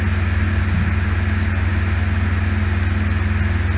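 Steady low hum with faint hiss: the recording's background noise floor. No sound from the needle or syringe stands out.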